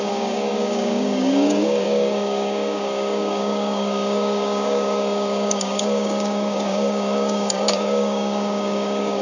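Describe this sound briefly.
Kioti DK6010 tractor's diesel engine running steadily under load while it drags a subsoiler shank through the soil, with a few sharp metallic clicks.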